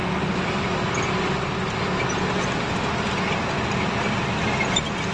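Truck on the move: steady engine hum under an even hiss of tyre, road and wind noise, heard from the cab.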